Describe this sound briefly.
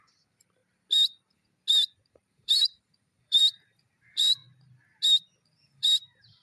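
Grey francolin calling.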